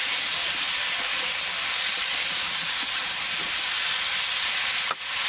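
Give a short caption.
Chopped vegetables sizzling in hot oil in a wok, a loud steady frying hiss with small spatula scrapes.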